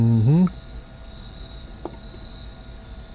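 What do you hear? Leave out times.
Steady high-pitched cricket trill.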